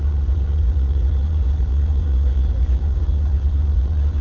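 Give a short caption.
Borewell drilling rig's diesel engine running steadily, a loud, unchanging low rumble.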